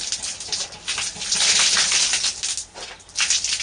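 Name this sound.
water splash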